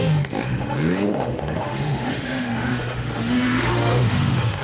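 Motocross motorcycles racing past on a dirt track. The engines rev hard, and the pitch climbs and drops as the riders open and close the throttle.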